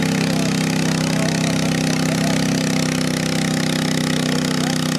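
Stock Cub Cadet garden tractor engine running steadily under load as it pulls a sled, its pitch holding even with no revving.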